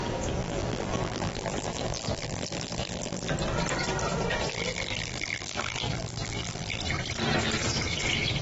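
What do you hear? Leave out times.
Liquid poured from a bottle into a plastic tub over a rusty anvil, splashing and dripping irregularly.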